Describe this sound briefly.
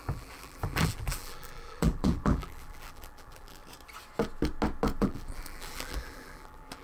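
Hard clear plastic card holders clicking and knocking as trading cards are handled, closed into the cases and set on a stack, with soft rustling of cards between.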